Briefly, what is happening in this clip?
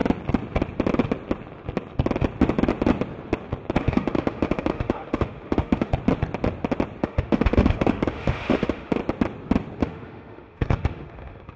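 Fireworks display.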